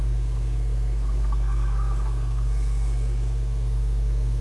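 Steady low droning hum with many evenly spaced overtones, unchanging in pitch and level.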